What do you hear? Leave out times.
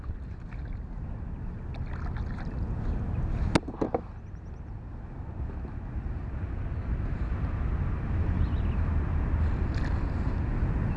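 Kayak on open water.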